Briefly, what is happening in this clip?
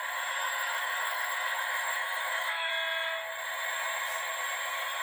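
CSX freight train cars rolling past, heard as a video played through a computer's small speakers: a steady rolling noise, thin and tinny with no bass.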